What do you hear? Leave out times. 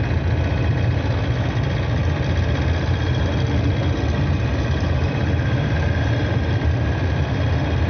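Steady engine and road noise of a moving car, heard from inside the cabin: a constant low rumble with a faint steady whine above it.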